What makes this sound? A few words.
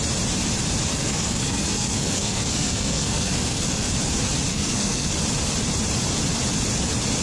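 insects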